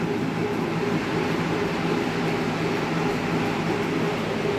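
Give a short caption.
Curved manual treadmill's slatted belt rumbling steadily under a man's running strides.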